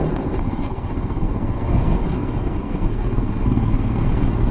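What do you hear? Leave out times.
Motorcycle engine running steadily on the road.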